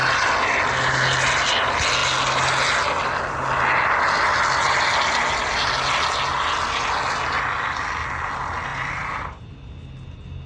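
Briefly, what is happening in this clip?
Aerosol can of expanding polyurethane foam spraying through its applicator straw into a gap.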